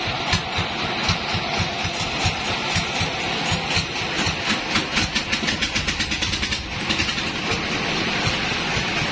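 Band sawmill machinery running steadily, a motor with a fast, even low throb. A rapid ticking clatter runs over it through the middle stretch.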